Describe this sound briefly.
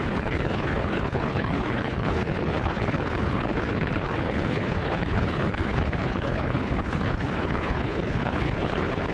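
Steady wind rush buffeting a wing-mounted action camera's microphone, with the Zenith CH200 light aircraft's engine and propeller running beneath it at an even level throughout the approach and touchdown.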